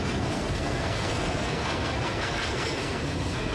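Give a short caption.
Freight train cars rolling steadily past close by: covered hoppers, a loaded lumber flatcar and gondolas, their wheels on the rails making a continuous loud rolling noise with repeated clicks.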